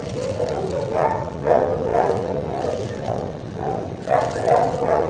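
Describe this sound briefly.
Dogs barking in a shelter's kennels: a dense, unbroken run of short barks.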